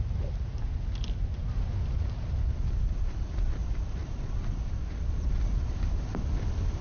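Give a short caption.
Golf club striking the ball on a tee shot.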